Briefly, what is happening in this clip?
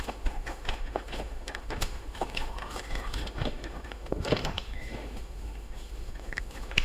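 Close-miked eating sounds: repeated bites into crisp-crusted baked pastries, with chewing and many small crackles and crunches of the crust.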